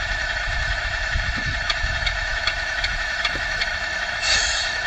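Simulated diesel truck engine idling steadily, played through the small speaker of a Tamiya MFU-01 multi-function sound unit in a Globe Liner model truck. A short hiss of air sounds about four and a half seconds in.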